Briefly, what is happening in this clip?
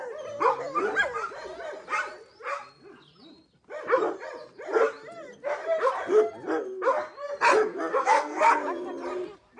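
Dogs barking.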